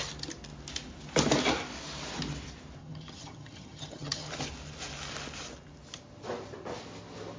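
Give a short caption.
Cardboard shoebox, tissue paper and sneakers being handled.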